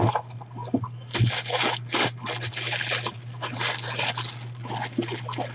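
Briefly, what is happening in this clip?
Clear plastic bag around a baseball crinkling as it is handled, in irregular rustling bursts, with a steady low hum underneath.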